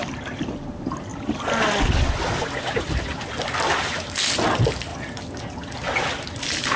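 Hot tub water splashing and sloshing as a person is hauled up out of the tub over its rim, in several uneven splashes.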